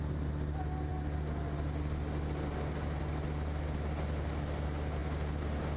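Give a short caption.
Small motorboat's engine running steadily at cruising speed, a constant low hum, with water rushing past the hull and wind buffeting the microphone.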